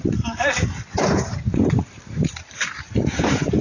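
Men's voices talking, with a few knocks and bumps as a heavy sack of corn is hoisted off a shoulder and set into a truck bed.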